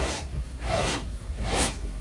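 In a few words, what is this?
paintbrush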